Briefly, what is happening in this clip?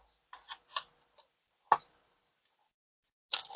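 Irregular sharp clicks and crackles of thin plastic wrap being peeled from a plastic deli cup's rim and its snap-on lid being worked loose.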